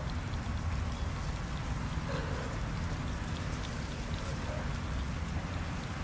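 Cat and kittens eating tuna from a plate: a steady scatter of small wet clicks from chewing and licking, over a constant low rumble.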